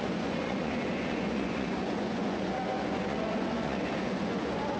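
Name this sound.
metro train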